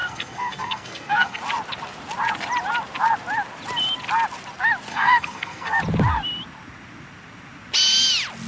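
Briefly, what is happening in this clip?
A flock of barnacle geese calling, a dense stream of short overlapping calls.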